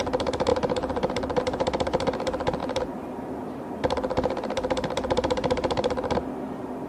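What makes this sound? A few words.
jackhammer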